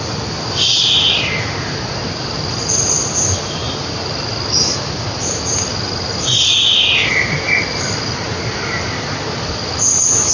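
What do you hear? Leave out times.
Forest insects keep up a steady high-pitched drone with short chirps.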